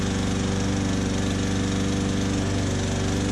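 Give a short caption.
Victa Classic Cut 18-inch four-stroke petrol lawn mower engine running.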